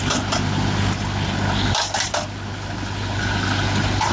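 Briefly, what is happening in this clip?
Diesel engine of a Mahindra tractor-mounted backhoe loader running steadily while the steel backhoe bucket digs into broken concrete and brick rubble, with frequent irregular sharp clacks and knocks of stone against the bucket.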